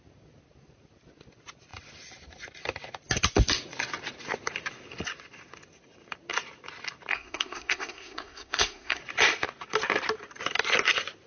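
Lip balm packaging being unwrapped by hand: a string of crinkles and rips with several sharp clicks and snaps, starting about one and a half seconds in.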